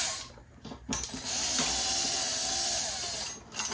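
Power drill running in two bursts: a short noisy spin at the start, then a steady whine of about two and a half seconds that winds down near the end, as fasteners are backed out during the teardown.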